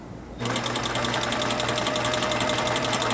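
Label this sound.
sewing machine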